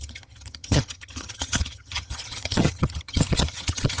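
Wrapper of an Upper Deck hockey card pack being torn open and crinkled: a run of sharp, irregular crackles, loudest in a cluster in the second half.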